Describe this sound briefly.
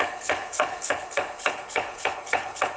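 Chef's knife thinly slicing half a red onion on a white plastic cutting board.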